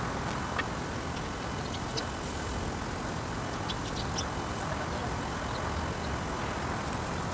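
Steady low outdoor rumble, like wind or distant traffic, with a few faint, short, high bird chirps scattered through it.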